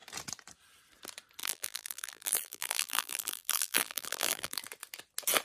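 Foil Pokémon trading-card booster pack wrapper being torn open and crinkled in the hands: a run of irregular crackles, sparse at first and thicker from about a second in.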